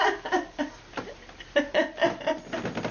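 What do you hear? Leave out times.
Soft voice sounds, a woman's chuckling and a baby's cooing.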